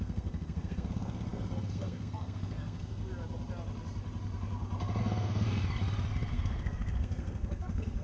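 Dirt bike engines running; one dirt bike rides past close by, loudest briefly about four and a half to five and a half seconds in.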